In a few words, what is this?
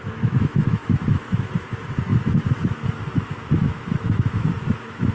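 microphone noise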